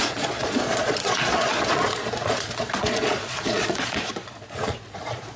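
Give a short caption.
Cardboard box being tipped and shaken over a plastic tub, its paper egg-tray pieces rustling and scraping as they slide out, with scattered light taps and knocks.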